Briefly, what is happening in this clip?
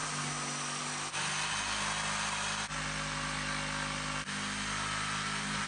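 Corded jigsaw running and cutting through a wooden board, a steady motor hum under the blade's rasp.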